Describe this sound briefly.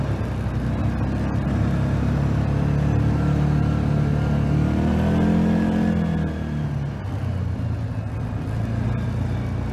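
ATV engine running while being ridden, revving up and easing off several times as the rider works the throttle.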